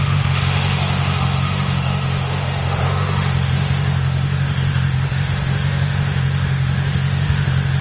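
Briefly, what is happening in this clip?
Honda CBR650F inline-four motorcycle engine idling steadily through an aftermarket slip-on exhaust, with no revving.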